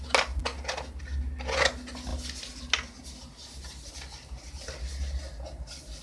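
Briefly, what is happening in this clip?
Plastic FPV goggles and their strap being handled and turned over in the hands: irregular rubbing, scraping and small clicks.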